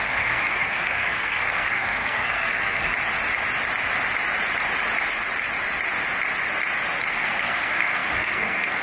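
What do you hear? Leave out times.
Large arena crowd applauding, a steady, unbroken clapping that holds the same level throughout.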